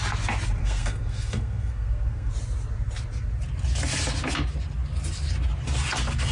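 Large paper pages of a softcover book being turned and unfolded by hand: dry rustling and swishing of paper, loudest about four seconds in and again about six seconds in, over a low steady hum.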